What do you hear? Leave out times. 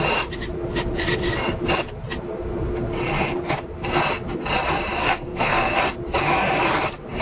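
Bent-shaft elbow hollowing tool cutting inside a spinning ashe juniper vase on a wood lathe.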